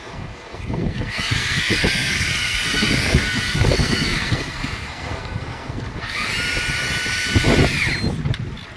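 A big-game fishing reel whining twice as line runs through it under load from a large fish: a three-second and then a two-second high, steady whine, each sliding up into its pitch at the start. Wind and sea rumble underneath.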